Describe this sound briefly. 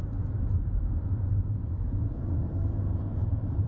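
Steady low rumble of a van's engine and tyres heard from inside the cabin while driving along a road.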